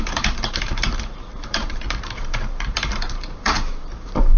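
Typing on a computer keyboard: a quick, uneven run of keystrokes, with one louder keystroke about three seconds in. About a second later comes a dull thump, the loudest sound.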